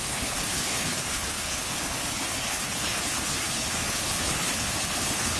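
Steady rush of fast river water over a waterfall and its rapids, an even hiss that never lets up.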